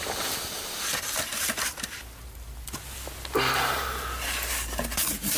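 Deep, fresh snow crunching and scraping as a snow-buried metal step ladder is dug out and lifted clear, then boots tramping through the snow, with a quick run of sharp crunches near the end.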